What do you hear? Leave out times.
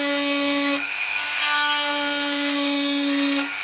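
A few faint clicks of small metal knife parts being handled on a wooden board.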